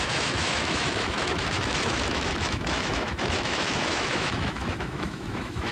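Wind rushing and buffeting over the microphone of a moving motorcycle, slowly getting quieter. The engine's steady note cuts off about a third of half a second in, as the bike coasts with the throttle closed.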